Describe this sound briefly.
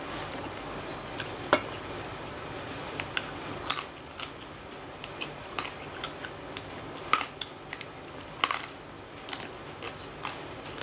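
Close-up eating sounds of rice noodles: slurping and chewing, with many scattered sharp clicks and smacks.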